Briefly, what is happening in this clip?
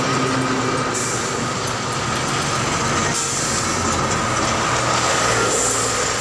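Motor vehicle engines running, a steady mechanical drone.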